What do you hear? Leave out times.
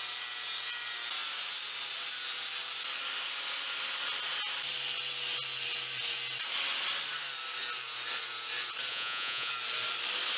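Angle grinder with an abrasive disc grinding rust off the steel of an antique bearded axe head, a steady grinding noise over the motor's whine.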